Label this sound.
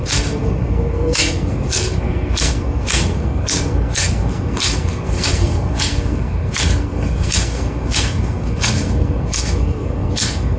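garden shears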